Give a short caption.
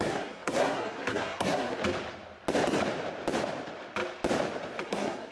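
Absolute Fireworks Gold Rush 36-shot firework cake firing.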